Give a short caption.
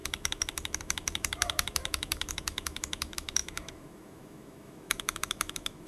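Sustained fast typing on an AKKO ACR Pro Alice Plus mechanical keyboard with stock Akko Crystal linear switches, a PC plate, gasket mounting and ASA keycaps.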